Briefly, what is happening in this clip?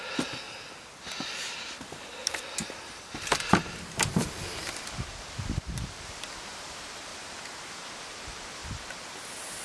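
Outdoor ambience: wind buffeting the camera microphone in irregular low gusts over a steady rustling hiss, with a few sharp clicks scattered through it.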